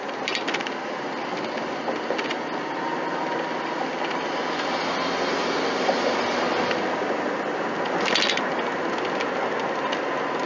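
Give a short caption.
Cab interior of a 1995 Ford Ranger with a swapped-in 2.5-litre four-cylinder engine, the engine pulling steadily at part throttle as the truck gathers speed, over road and tyre noise.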